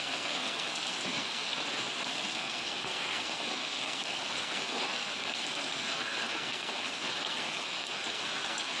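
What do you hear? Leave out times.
Steady rain falling on leaves, an even hiss with a few sharp drip ticks.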